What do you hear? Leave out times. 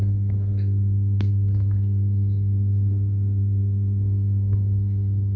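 Steady low electrical hum of an aquarium pump, one unchanging drone with overtones.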